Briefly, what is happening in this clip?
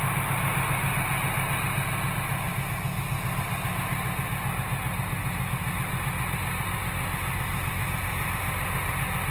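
A ship's engine and propeller machinery heard underwater near the stern: a steady, rapidly pulsing low hum, muffled by the water.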